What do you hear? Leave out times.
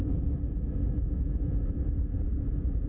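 Airbus A320-family airliner's twin turbofan engines heard from the cabin over the wing.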